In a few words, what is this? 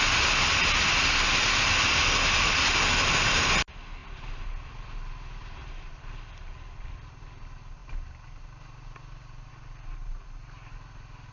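vehicle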